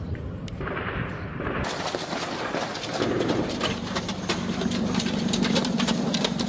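Small-arms gunfire: one sharp shot just after the start, then from about one and a half seconds in many irregular cracks over a rough rushing noise.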